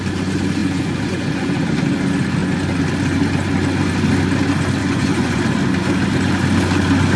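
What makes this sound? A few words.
combine harvester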